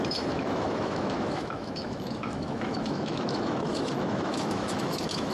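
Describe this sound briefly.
A large crowd walking on sand, with many scattered light clinks and jangles over a steady rush of wind and surf.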